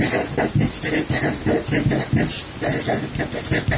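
Marker pen writing on paper: a run of faint, short scratching strokes.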